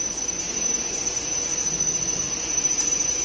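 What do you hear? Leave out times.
Dual extruder line running steadily: a constant machine drone with an unbroken high-pitched whine over it.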